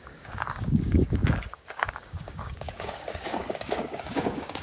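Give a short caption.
Irregular low rumbles and thumps with some rustling, the kind of wind and handling noise a phone microphone picks up outdoors.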